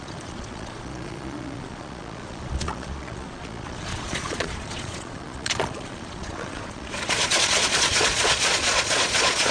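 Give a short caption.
River gravel being sifted by hand through a classifier sieve over a bucket of water.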